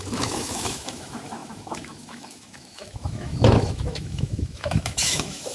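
A mixed flock of hens and pigeons feeding on the ground, with scattered clucking, pecking and brief flurries of wings. A loud low thump comes about three and a half seconds in.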